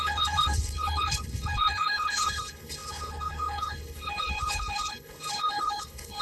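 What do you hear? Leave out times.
Handheld receiver of an underground wire locator beeping rapidly in runs with short breaks, as it picks up the transmitter's signal on a buried electrical cable. The beeping means the receiver is near the wire. A low rumble runs underneath.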